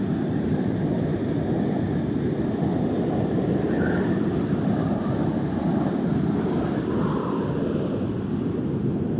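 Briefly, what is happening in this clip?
A stepped man-made waterfall running in heavy spate after a lot of rain, with water pouring down the steps in a loud, steady rush.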